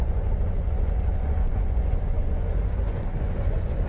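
Harley-Davidson Street Glide Special's V-twin engine running while the motorcycle is under way, a steady low throb.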